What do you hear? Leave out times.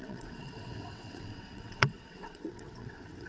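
Scuba regulator breathing recorded underwater: bubbling exhalations with a short hissing inhale after each, about two full breaths and a third inhale late on. A few sharp clicks.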